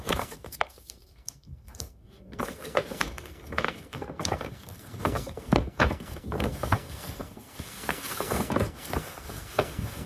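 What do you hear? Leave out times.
Paper packaging rustling, crinkling and tearing as a clothing delivery box is unpacked: the sticker sealing a white paper wrap is peeled off and a folded dress is lifted out. The sound comes as irregular clusters of rustles and crackles, with a couple of short lulls.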